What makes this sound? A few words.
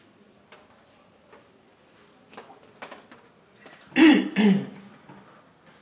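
throat clearing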